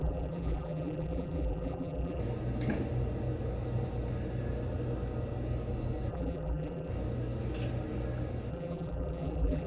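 Steady low electrical hum in a small room, with three faint clicks spread through it from a flat iron being handled against the hair.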